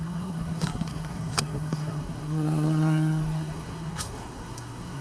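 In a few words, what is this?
car engine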